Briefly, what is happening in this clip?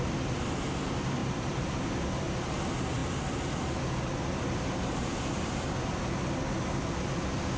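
Steady rushing airflow noise of a glider in flight, unchanging, with a low steady hum underneath.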